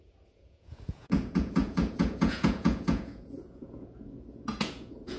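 A quick, even run of about ten sharp taps or knocks, about five a second, lasting about two seconds, followed by a couple of fainter knocks near the end.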